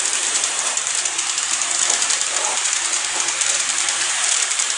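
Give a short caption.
KATO N-scale 381-series model train running along the layout track: a steady, high hissing rattle of small wheels on the rails, with the faint hum of the motor car.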